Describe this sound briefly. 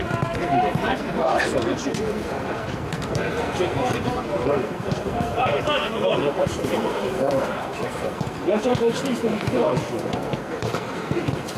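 Footballers' voices calling across an outdoor pitch, with a few sharp thuds of a football being kicked.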